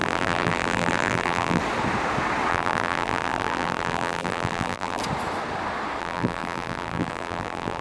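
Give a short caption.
Steady road traffic noise from the town.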